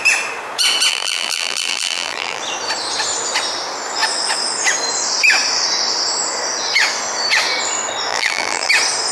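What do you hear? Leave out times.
Green woodpecker chicks calling from the nest hole.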